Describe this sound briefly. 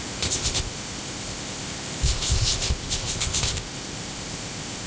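Toothbrush bristles scrubbing a laptop motherboard in short scratchy strokes, several bursts with pauses between them, cleaning off liquid-damage residue.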